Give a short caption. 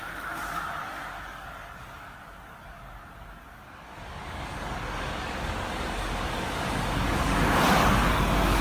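Road traffic passing on a main road: a run of vehicles goes by one after another, each swelling up and fading away.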